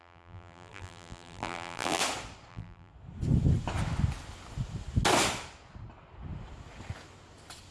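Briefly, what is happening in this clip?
Handgun shots fired on a competition stage.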